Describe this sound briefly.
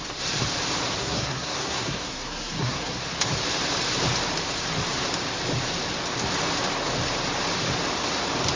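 Torrential rain drumming on a car's roof and windshield, heard from inside the car, with the windshield wipers sweeping.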